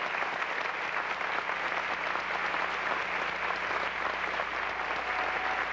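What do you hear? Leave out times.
Audience applauding, a steady, sustained clapping with no letup.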